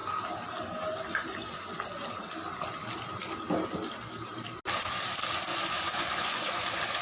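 Bread-and-aval vadais deep-frying in hot oil in a kadai: a steady sizzle of bubbling oil, broken by a brief drop about four and a half seconds in.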